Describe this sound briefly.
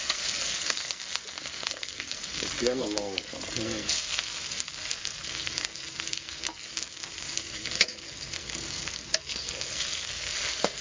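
Sliced garlic, onion and dried red chilies sizzling as they fry in oil in a steel wok, with a metal spatula stirring and scraping against the pan in frequent sharp clicks.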